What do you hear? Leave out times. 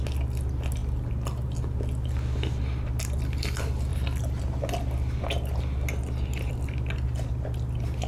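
Close-miked chewing of soft, sticky rice cake filled with sweet red bean paste: scattered small wet clicks and smacks of the mouth.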